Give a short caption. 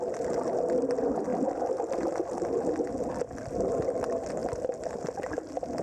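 Underwater ambience picked up by a camera in its waterproof housing: a steady, muffled rush of water with faint scattered crackling clicks.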